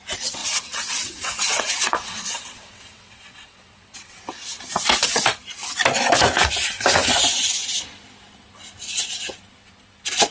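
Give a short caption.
Paper rustling and crinkling in irregular spells as a folded instruction pamphlet is leafed through and unfolded, with sharp clicks and taps of a cardboard watch box being handled.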